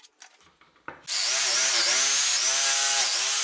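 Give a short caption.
Woodworking power tools in quick succession.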